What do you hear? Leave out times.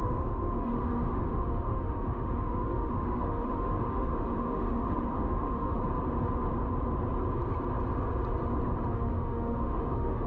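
A vehicle engine running steadily at cruising speed over a constant low rumble of wind and road noise, its pitch drifting only slowly.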